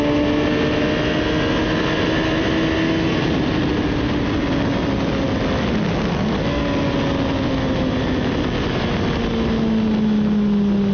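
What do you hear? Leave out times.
On-board engine of a track-day vehicle at speed.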